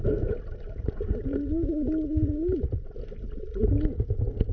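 Muffled water sounds with gurgling, and a wavering, voice-like hum that holds for about a second and a half near the middle.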